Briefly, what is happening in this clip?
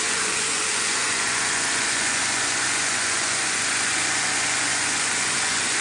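LEGO inline-six vacuum engine running flat out on suction fed straight to its intake with no throttle: a steady rush of air and a constant whine from the vacuum.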